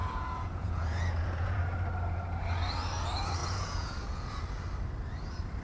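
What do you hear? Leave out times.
Team Associated B5M Lite electric RC buggy with a 17.5-turn Trinity brushless motor doing laps.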